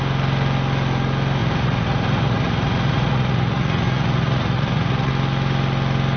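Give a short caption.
Cub Cadet garden tractor's engine running steadily, a constant low drone.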